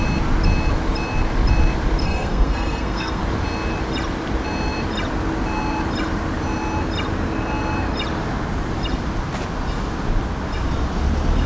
Riga, Latvia - Traffic Sound Signs